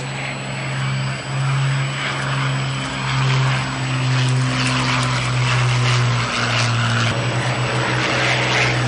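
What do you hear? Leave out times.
World War II fighter piston engines, a Supermarine Spitfire's Rolls-Royce Merlin V12 and a Curtiss P-40C's Allison V12, droning loudly on low fly-by passes. The engine note shifts up and down as the aircraft pass.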